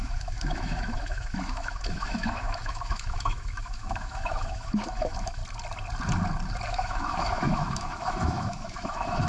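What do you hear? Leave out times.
Water sloshing and gurgling around a camera held underwater near the surface.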